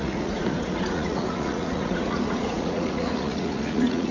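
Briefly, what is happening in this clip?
Aquarium water flowing and trickling through a reef tank's sump, with many small scattered drips and splashes over a faint steady hum.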